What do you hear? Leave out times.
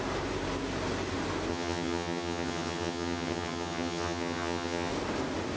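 Passenger ferry's engine running steadily under way, a constant low drone with steady hum tones and an even hiss over it.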